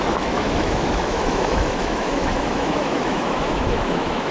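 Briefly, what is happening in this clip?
Glacial meltwater stream rushing steadily.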